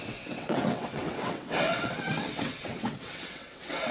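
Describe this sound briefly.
Plastic wrapping rustling and squeaking as a wrapped figurine is worked out of a snug box, with a person's heavy breathing mixed in.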